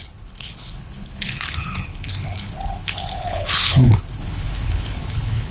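Food preparation by hand on wooden chopping boards: raw beef squeezed and handled with wet squishing, and a knife cutting herbs with a few light knocks, plus a short rush of noise about four seconds in, over a low steady hum.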